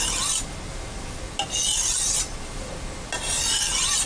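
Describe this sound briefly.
Wusthof chef's knife being drawn across a wet 1000-grit Kramer by Zwilling glass whetstone in single sharpening strokes.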